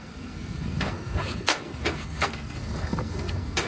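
Maruti Suzuki Grand Vitara SUV's tyres rolling over a bed of logs and pipes: a series of irregular wooden knocks, about six, starting about a second in, over a steady low rumble.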